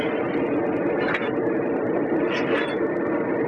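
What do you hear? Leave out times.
A steady machine drone with a few sharp metallic clicks and scrapes from a steel tire iron working against a mower's steel wheel rim as the tire is pried off by hand.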